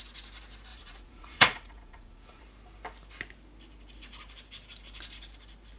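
Bristles of a water-tank brush rubbing over damp cardstock, at first in quick back-and-forth scrubbing strokes and then in fainter, sparser dabs. A single sharp click about one and a half seconds in is the loudest sound.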